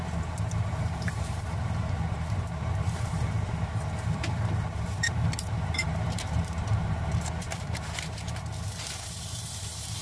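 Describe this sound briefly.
Beaten egg cooking in a frying pan over a steady low kitchen hum.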